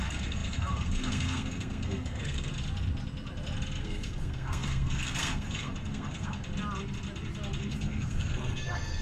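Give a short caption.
Inside a 2007 MAN NL313 CNG city bus on the move: the gas engine's low drone and the Voith automatic gearbox.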